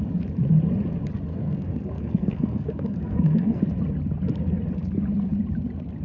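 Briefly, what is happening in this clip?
Muffled underwater noise picked up by a submerged camera: a steady low rumble of moving water with scattered faint clicks and crackles.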